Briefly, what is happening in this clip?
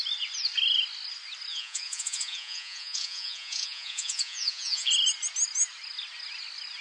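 A steady high insect chorus with many short high-pitched chirps and twitters scattered through it, coming in clusters.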